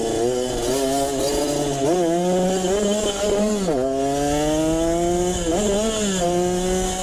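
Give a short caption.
Yamaha RX-King's two-stroke single-cylinder engine through a B2M racing exhaust, heard while riding.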